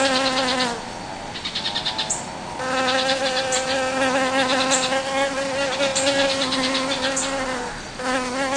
Bees on the grass on early morning.
belo-horizonte, forest, field-recording, countryside, morning, bird, brazil, bees, brasil, tangara